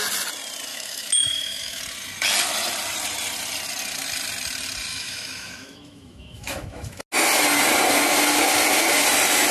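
Angle grinder grinding a weld on a steel pipe handrail: it runs in two spells, the second cutting in sharply about two seconds in and fading over the next few seconds. About six and a half seconds in, after a brief dropout, a loud steady hiss sounds for about three seconds and stops abruptly near the end.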